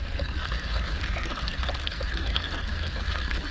Frogs chirping, Flow sound, Insects called